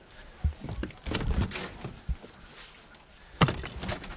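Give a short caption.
Irregular cracking, crunching and thuds of an RV trailer's roof and wall panels being pulled apart and broken up by hand.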